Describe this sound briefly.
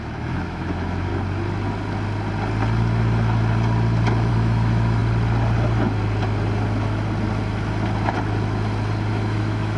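JCB backhoe loader's diesel engine running steadily as the machine works its loader bucket through mud.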